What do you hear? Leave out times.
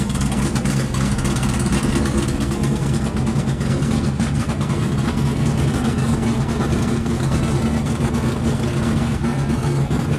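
Engine of a drag-prepared early Chevrolet Corvette idling, loud and steady, with no revving.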